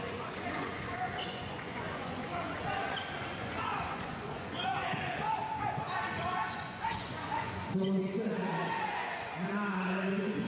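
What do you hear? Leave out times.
Live gym sound of a basketball game: a basketball bouncing on a hardwood court among players' and spectators' shouts, echoing in a large hall.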